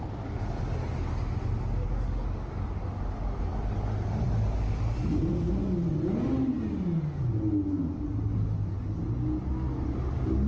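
Sports car engines rumbling at walking pace: a Porsche convertible rolling past, then a Ferrari coming up behind. From about halfway the engine note is revved up and down several times, and there is a shorter rise and fall near the end.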